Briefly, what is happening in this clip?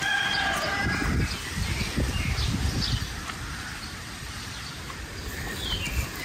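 Outdoor birds calling.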